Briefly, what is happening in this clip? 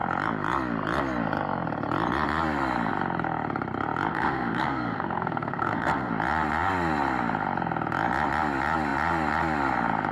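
Homelite Super XL Auto two-stroke chainsaw running. It revs up and down a few times and holds a steady high speed.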